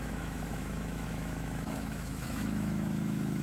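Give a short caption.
Small engine of a tracked amphibious ATV running under load as it crawls through mud and brush. The pitch and loudness jump abruptly several times.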